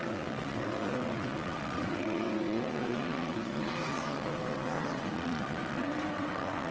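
Duramax diesel engine of a mud truck on tractor tires, crawling through a mud pit with its revs repeatedly rising and falling.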